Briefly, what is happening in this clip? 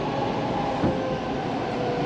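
Washington Metro train heard from inside the car as it pulls out of the station. The traction motors whine, rising in pitch as it gathers speed, over a steady rumble of wheels on rail.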